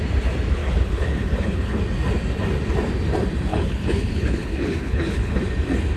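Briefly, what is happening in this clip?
A CSX manifest freight train's cars rolling past: a loud, steady rumble of steel wheels on rail, with clicking as the wheels cross rail joints.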